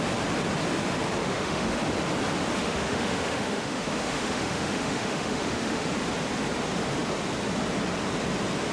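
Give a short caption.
Ocean surf washing steadily, a dense even noise with no single wave breaks standing out.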